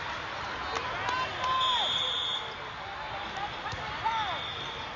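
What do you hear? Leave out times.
Busy volleyball hall.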